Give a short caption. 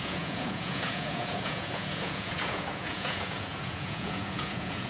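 A steam-hauled train of coaches passing close by: wheels clicking over the rail joints.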